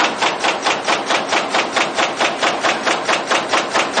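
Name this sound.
stamping press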